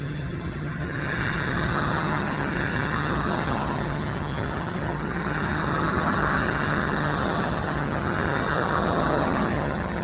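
Road traffic: cars passing one after another, a steady tyre hiss that swells and fades about four times as each goes by, over a low rumble.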